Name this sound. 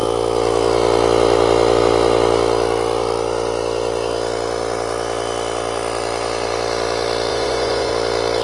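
air compressor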